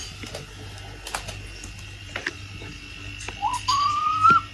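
Silkie hen giving thin, high-pitched drawn-out calls, three in a row from about three and a half seconds in, the middle one longest, each rising slightly in pitch. A light tap sounds among them.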